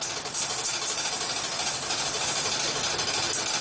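Audience applauding, a dense patter of hand claps that thickens a little past the middle.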